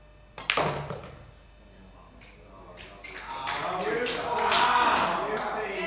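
Quick clack of a pool cue ball struck into the 8 ball about half a second in, the 8 ball dropping into the pocket. Then the crowd's cheering and clapping build up, loudest near the end.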